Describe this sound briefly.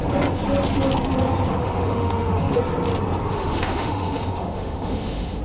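Ikarus 415 city bus under way, its DAF LT 160 straight-six diesel and ZF 4HP 500 automatic gearbox running with a loud whine.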